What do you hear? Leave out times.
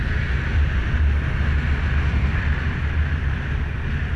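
Wind buffeting the microphone of a camera on a moving bicycle, a steady low rumble with tyre and road noise and a hiss that swells and fades.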